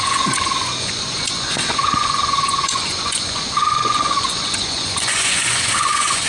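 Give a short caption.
Steady drone of forest insects.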